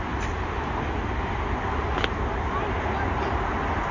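Steady road traffic noise, with a faint click a little after two seconds in.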